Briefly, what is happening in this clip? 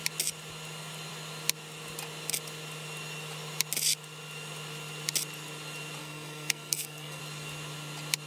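Flux-core wire-feed welder laying short tack welds on thin sheet steel.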